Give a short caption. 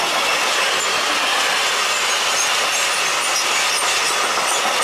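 Freight train of covered sliding-wall wagons and coil wagons running past at line speed: a steady rumble and clatter of steel wheels on rail.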